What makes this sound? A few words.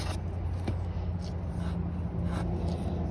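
glove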